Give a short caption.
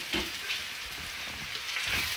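Chopped onion and tomato sizzling in oil in a nonstick frying pan, with occasional knocks and scrapes of a wooden spatula.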